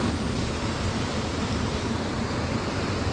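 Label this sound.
creek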